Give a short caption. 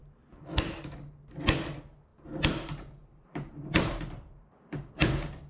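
Center punch snapping into an aluminium spar cap strip, marking rivet hole locations for pilot drilling.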